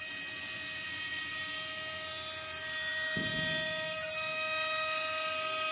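The spindle of an AKG1212 CNC router runs at a steady high whine while the machine moves the bit along its toolpath, cutting a wood-fibre board. There is a brief low thump about three seconds in.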